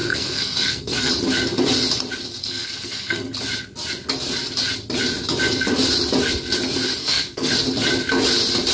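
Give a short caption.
Wooden spatula stirring and tossing dry instant noodles in a stainless steel wok, with irregular knocks and scrapes of wood against the metal.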